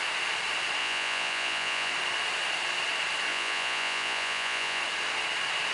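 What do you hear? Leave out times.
Butt fusion welding machine running steadily during the cooling stage.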